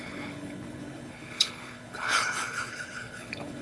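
A person quietly sipping from a glass and tasting: a small click about one and a half seconds in, then a soft breathy sound lasting under a second.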